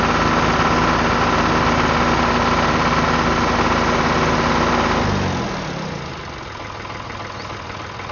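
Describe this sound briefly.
A few small metallic clicks and clinks as a wire hook is attached to a miniature tractor.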